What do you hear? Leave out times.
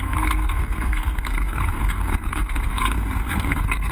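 Mountain bike ridden along a dirt singletrack, heard from a camera mounted on the bike: a steady loud rumble of tyres and wind on the microphone, with frequent sharp clicks and rattles as the bike jolts over the trail.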